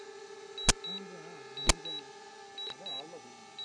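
Steady hum of a DJI Mavic drone's propellers as it comes down to land. Short high beeps and a sharp click sound about once a second over the hum.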